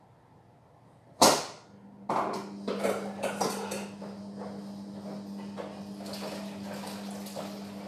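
A sharp knock about a second in, then dishes and utensils clattering and a kitchen tap running into the sink with a low steady hum.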